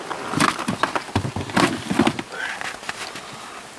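A landing net holding a pike is hauled aboard an inflatable boat: a run of sharp knocks and thumps, the loudest a little under two seconds in, then it goes still.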